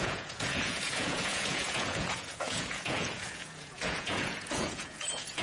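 A bus being beaten by several men: a run of heavy thuds and bangs as blows land on its windscreen and front panels, several a second or so apart.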